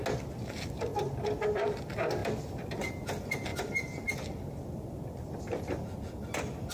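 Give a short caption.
Knocks and clatter of a ride-on mower being handled at the back of an SUV.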